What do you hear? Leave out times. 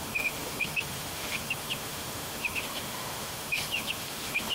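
Young chicks peeping.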